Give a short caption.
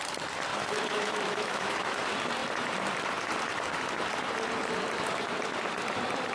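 Audience applauding.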